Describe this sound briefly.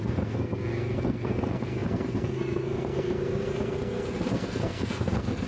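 Yamaha VMax's 1200 cc V4 engine heard from the rider's seat, running with the revs rising and falling through a run of mountain bends.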